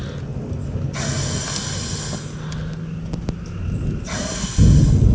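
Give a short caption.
Several bursts of compressed air hissing into a 6R80 automatic transmission's clutch passage to air-check the clutch.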